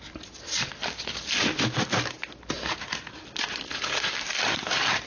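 Plastic and cardboard blister packaging of a Pokémon card pack being torn and crinkled open by hand. It is a run of small crackles and clicks, with two longer crinkling tears, about a second in and about four seconds in.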